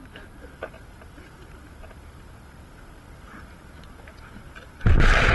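Low outdoor background with a few faint ticks while the camera lies still in long grass; about five seconds in, a sudden loud rustling scrape starts as grass rubs against the camera microphone.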